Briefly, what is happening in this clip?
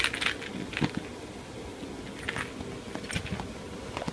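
A cat wrestling a toy on carpet.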